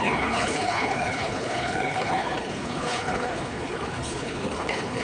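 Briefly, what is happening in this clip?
Indistinct voices of people talking in the background, over a steady crowd-and-room noise.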